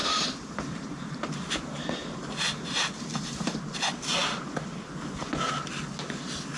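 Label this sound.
climbing shoes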